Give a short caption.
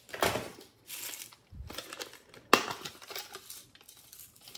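Small plastic jars being picked up, knocked together and set down on a table: an irregular string of knocks, clicks and rustles.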